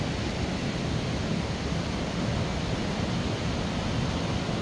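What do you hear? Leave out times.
Water rushing through strong rapids and pouring over a waterfall in a sandstone gorge.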